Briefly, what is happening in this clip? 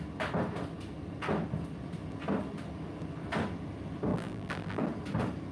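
Indesit IDC8T3 8 kg condenser tumble dryer running.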